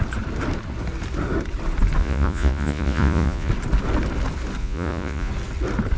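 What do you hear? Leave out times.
Mountain bike riding fast down a rough trail: tyres and bike clattering over rocks and roots in a string of rapid knocks, with wind rumbling on the camera microphone.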